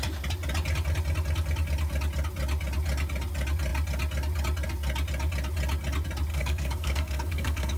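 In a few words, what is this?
car engine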